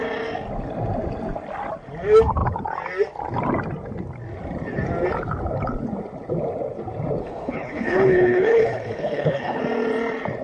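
Whale vocalizations: a series of pitched moans and squeals that glide up and down, with a short, loud call about two and a half seconds in.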